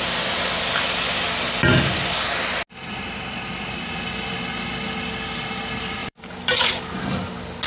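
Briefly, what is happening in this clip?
Shredded young papaya sizzling in oil in a wok while being stir-fried, with a spatula clacking and scraping against the pan.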